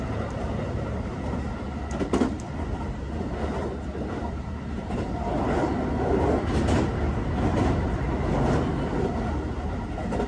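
Running noise inside a Hankyu 2300 series electric train at speed: a steady rumble of wheels on rail, with sharp rail-joint clicks. It gets a little louder, with more clicks, about five and a half seconds in as the train runs over a river bridge.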